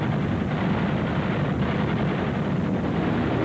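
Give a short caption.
Rapid, continuous machine-gun and cannon fire from attacking aircraft over the steady drone of their engines.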